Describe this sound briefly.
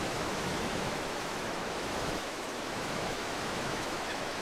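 The Mandakini River rushing, a loud, steady noise of fast-flowing mountain water.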